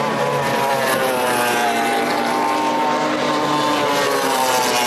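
Formula 2 tunnel-hull race boat's outboard engine running flat out at speed, a loud steady drone whose pitch rises and falls slightly.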